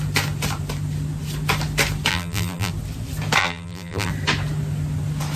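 A deck of tarot cards being shuffled by hand: an irregular run of soft card slaps and clicks, with one louder snap about three and a half seconds in, over a low steady hum.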